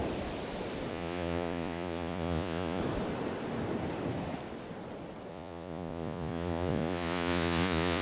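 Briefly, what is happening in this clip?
Surf washing on a sandy ocean beach, mixed with wind rumbling on the microphone.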